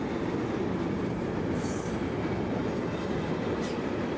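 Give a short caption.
Container wagons of a freight train rolling past close by: a steady loud rumble and clatter of steel wheels on the rails.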